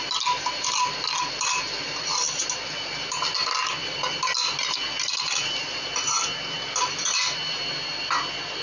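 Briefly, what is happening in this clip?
A metal spoon scraping and clinking against a steel bowl and the rim of an aluminium pressure cooker, a run of short, irregular scrapes and taps as thick ground green chilli and garlic paste is scraped out into the pot.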